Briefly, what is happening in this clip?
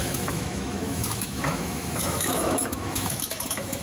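Automated in-line can filler and seamer running a water test: a steady mechanical hum broken by frequent sharp metallic clicks and clinks of the aluminium cans and machine parts.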